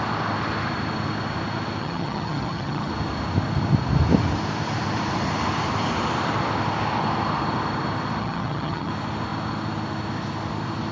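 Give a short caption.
CSX freight train's diesel locomotives approaching, a steady low drone.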